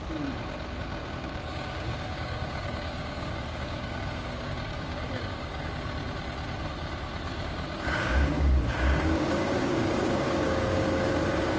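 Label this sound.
engine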